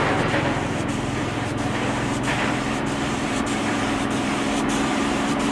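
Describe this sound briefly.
Gravity-feed spray gun hissing as it sprays finish onto wood, over a steady mechanical hum.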